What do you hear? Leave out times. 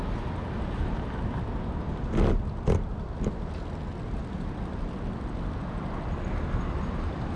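Busy street ambience dominated by a steady low traffic rumble.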